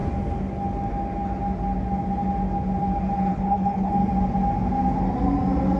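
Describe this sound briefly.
Siemens C651 metro train's GTO-VVVF traction inverters whining as it pulls away. A steady high tone comes first.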